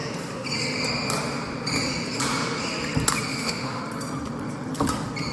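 Badminton rally: rackets striking the shuttlecock with sharp cracks, several times, mixed with shoes squeaking on the court floor and quick footsteps, echoing in a large sports hall.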